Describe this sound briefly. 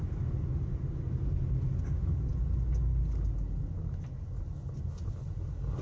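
Car driving, heard from inside the cabin: a steady low engine and road rumble with a faint engine hum that drifts up and down.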